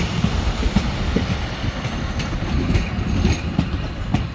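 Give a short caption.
ScotRail Class 156 diesel multiple unit running through station pointwork: a steady diesel rumble under the clicking and clatter of wheels over rail joints and points.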